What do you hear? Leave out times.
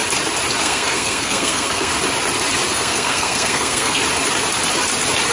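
Steady rain falling and pattering on nearby surfaces, with now and then a sharper drip.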